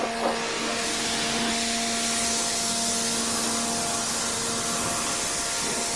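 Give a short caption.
1400-watt INGCO electric pressure washer running: its motor-driven pump hums steadily under the hiss of the high-pressure water jet spraying onto a car's body.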